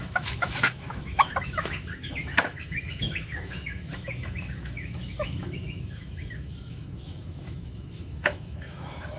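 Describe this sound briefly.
Chicken clucking.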